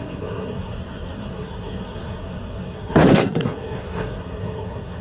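A single pistol shot from an FK BRNO PSD firing a 7.5 FK round, about two and a half seconds in, with a short echo trailing after it. A steady diesel engine hum runs in the background.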